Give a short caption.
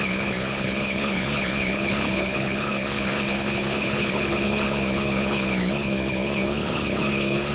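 Small 5 hp engine of a walk-behind rotary tiller running as its tines churn the soil, its pitch wavering under the load.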